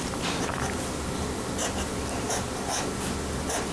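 Fountain pen nib scratching across paper in a few short, faint strokes as ink lines are drawn.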